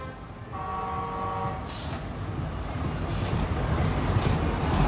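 Heavy diesel trucks launching in a drag race: an air horn cuts off at the start and a second, fainter horn blast sounds about a second in, then the engines pull hard and grow steadily louder. Three short hissing bursts of air come through over the engine noise.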